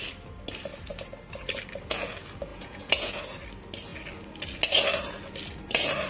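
Steel spoon scraping and clinking against a metal pan, stirring dry-roasted red chillies and cumin seeds. Later the spoon scrapes them off the tilted pan into a stainless-steel mixer jar, in several louder scrapes near the end.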